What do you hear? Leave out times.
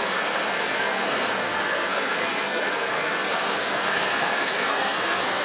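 Jet engines of a taxiing Boeing 747-400D at low power: a steady rushing noise with faint, constant high-pitched whine tones.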